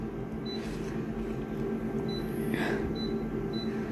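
Photocopier touchscreen giving four short high beeps as its settings are tapped, over the steady hum of the copier's fans running.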